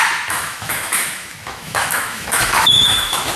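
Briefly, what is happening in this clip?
Table tennis ball clicking repeatedly off bats and table during rallies.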